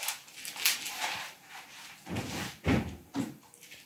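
A few soft knocks and bumps, spaced irregularly, the loudest near the end.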